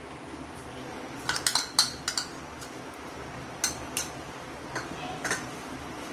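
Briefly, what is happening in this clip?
Kitchen utensils clinking and tapping against a bowl and kadhai as ground onion-tomato paste is scraped into hot oil.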